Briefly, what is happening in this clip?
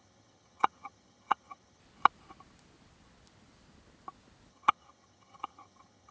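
Knife slicing green onions on a wooden cutting board.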